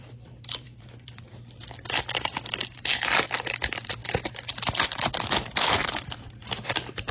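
Foil wrapper of a Topps Chrome baseball card pack being torn open by hand, crinkling and crackling. It starts about one and a half seconds in and stops shortly before the end.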